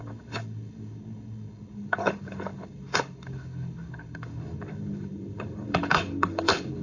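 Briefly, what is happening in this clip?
Scattered clicks, knocks and scrapes of a Bodum coffee grinder's hard plastic housing being handled and fitted together.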